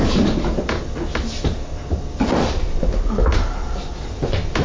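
Light knocks and clatter of kitchen utensils being handled while dry ingredients are measured out, with a sharper knock about two and a half seconds in and another about a second later.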